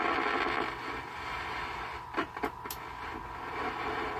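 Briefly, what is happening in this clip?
Radio static from a 1980s AM/FM radio and record player combo.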